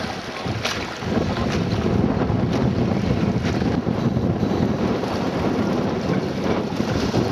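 Wind buffeting the microphone, a low rumble that turns louder about a second in, over the wash of choppy water.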